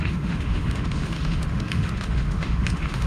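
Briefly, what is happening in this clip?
Mallard hen and her nearly grown ducklings quacking as they feed, with many short scattered clicks and calls over a steady low rumble.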